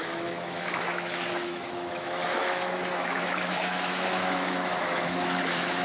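Jet ski engine running as it speeds across the water, its pitch stepping up and down with the throttle and growing louder toward the end as it comes closer, over a hiss of water and wind.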